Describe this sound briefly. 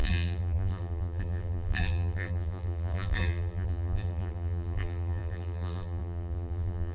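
A metal spoon and fork clink and scrape against a plate, with about seven sharp clinks spread through. Quiet chewing and mouth sounds of eating soft chicken and rice fill the gaps over a steady low hum.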